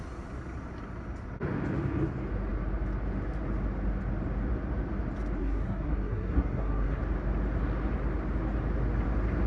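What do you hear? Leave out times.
Scania truck driving.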